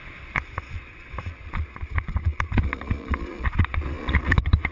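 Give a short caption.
On-board sound of a dirt bike engine revving on a motocross lap, its pitch climbing and dropping again and again as the rider accelerates and backs off, over a low wind rumble on the microphone, with scattered sharp knocks from the bumps.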